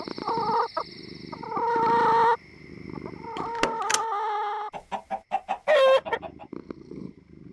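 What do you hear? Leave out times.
Hen clucking in strings of short, choppy calls.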